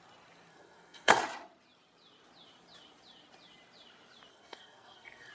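A pickup truck door slams shut once, about a second in. After it a bird calls in a run of short falling notes, about three a second.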